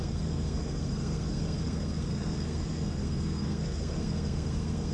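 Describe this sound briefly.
Helicopter in flight heard from inside the cabin: a steady, loud drone of rotor and engine with a constant thin high whine above it.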